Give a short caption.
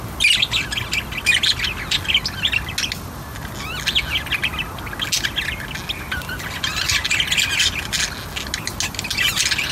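A flock of budgerigars chirping and chattering: scattered short, sharp chirps.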